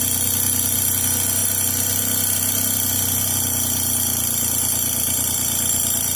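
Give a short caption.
Wilco mechanical wind-up alarm clock.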